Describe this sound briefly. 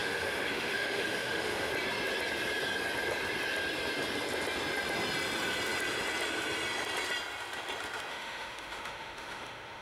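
Passenger coaches passing at speed, a steady loud rush of wheels on rails with a high ringing tone that slowly drops in pitch.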